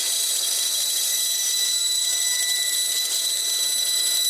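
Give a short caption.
Bandsaw running with a steady high-pitched whine as its narrow blade cuts slowly through a thick laminated wooden block.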